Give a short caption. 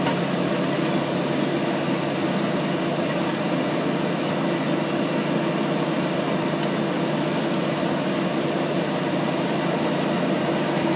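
Steady mechanical hum inside a parked airliner's cabin, the aircraft's running systems giving a low drone with a thin high whine above it.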